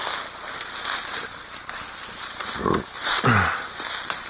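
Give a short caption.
Footsteps crunching and scuffing through dry leaf litter and low brush down a steep slope, with the plants rustling, in uneven steps.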